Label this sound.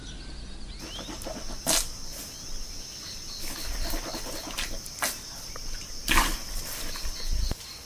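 bird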